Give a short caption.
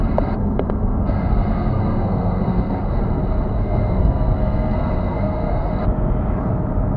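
Car driving along at road speed, heard from inside the cabin: steady low road and engine rumble.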